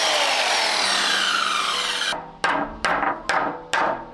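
Electric chopper whirring through chili peppers, its motor pitch falling steadily before it stops about two seconds in. Five sharp knocks follow, about half a second apart.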